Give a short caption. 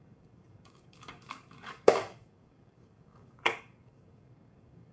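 Scattered light clicks and knocks over near silence, about eight in all and spread unevenly.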